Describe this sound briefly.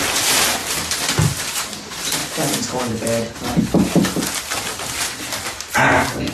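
Young puppies whining and whimpering in short, wavering high calls.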